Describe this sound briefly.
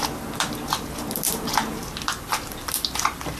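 Slime being kneaded and squeezed by hand, making irregular small wet clicks and pops.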